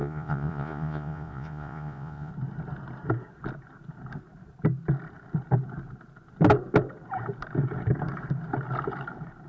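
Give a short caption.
Fat bike riding over rough ground.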